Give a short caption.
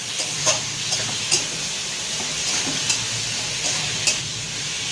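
Metal spatula scraping and clinking against an aluminium kadai as prawns and vegetables are stirred in a wet sauce, with a steady sizzle of frying underneath.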